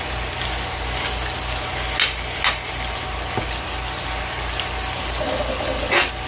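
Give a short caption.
Chili mixture sizzling in a cast iron skillet while a metal spoon stirs in shredded cheese.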